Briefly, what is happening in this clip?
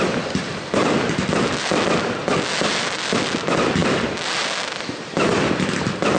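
A fireworks display going off: aerial shells launching and bursting in quick, near-continuous succession, with only brief lulls.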